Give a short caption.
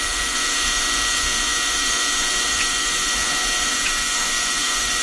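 Steady electrical hum made of several constant tones.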